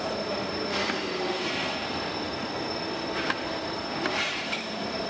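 Byfo spiral duct forming machine running, rolling and seaming galvanized steel strip into spiral duct: a steady clattering mechanical noise with two swells of rasping metal noise, about a second in and again past four seconds, and a sharp click a little after the middle.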